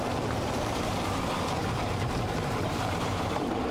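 Outboard engine of an inflatable inshore lifeboat running steadily, with water rushing and splashing around the hull in choppy surf.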